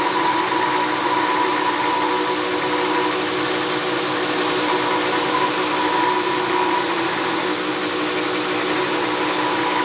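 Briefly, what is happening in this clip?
Multifunction woodworking machine running with a grinding stone in its drill chuck, a planer blade in a jig moved evenly across the stone to sharpen its edge: a steady motor hum with the hiss of steel grinding on stone.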